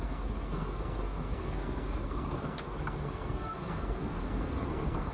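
Tractor engine running steadily while driving, heard from inside the cab, with a single faint click about two and a half seconds in.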